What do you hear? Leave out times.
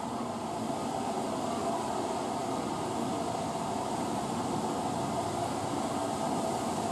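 LMS Stanier Class 5 4-6-0 steam locomotive drawing its coaches slowly into the platform.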